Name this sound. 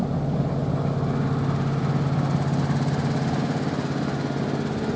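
rail maintenance machine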